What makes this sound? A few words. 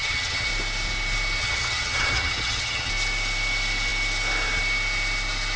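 steam locomotive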